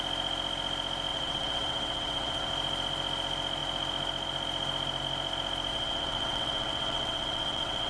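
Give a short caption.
The Deutz diesel engine of a 2006 JLG 450AJ articulating boom lift running steadily while the boom is worked.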